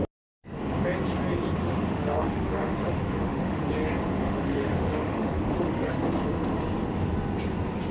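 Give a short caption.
Steady rumble and hum of a moving vehicle heard from inside.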